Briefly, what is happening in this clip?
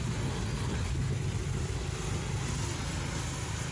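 Small gas engine of a pressure washer running steadily under load while it sprays a truck.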